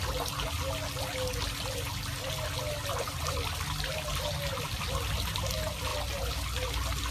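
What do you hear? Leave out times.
Bubbling water fountain: a steady trickling and splashing of falling water, with a faint steady low hum underneath.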